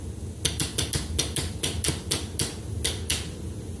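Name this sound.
relay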